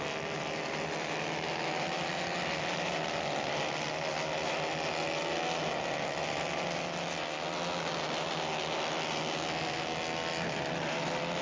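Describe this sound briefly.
Several small 150 cc go-kart engines running hard in a race, their overlapping notes rising and falling as the karts pass and accelerate.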